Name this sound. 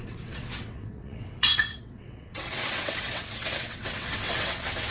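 aluminium foil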